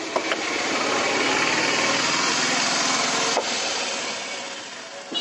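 A motor vehicle passing close by: engine noise swells over a second or so, holds, then fades away. A few light clinks of glass sound near the start and once more about three and a half seconds in.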